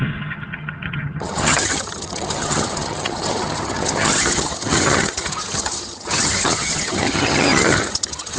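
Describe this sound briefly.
Traxxas TRX-4 RC rock crawler driving over beach pebbles and a driftwood log: stones crunching and knocking under its tyres.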